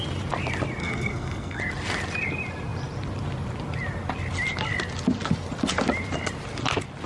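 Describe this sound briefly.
Small birds chirping over a steady low rumble of outdoor background noise.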